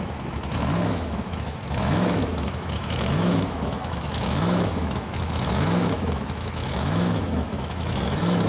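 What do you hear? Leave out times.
A hot rod's engine is revved again and again.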